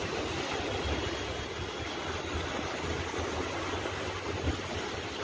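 Steady rush of churning floodwater with a continuous low rumble underneath, and a single dull thump about four and a half seconds in.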